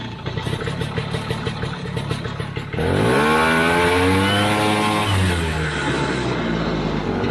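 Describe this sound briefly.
Vintage AMF Ski Daddler snowmobile's single-cylinder JLO two-stroke engine under way.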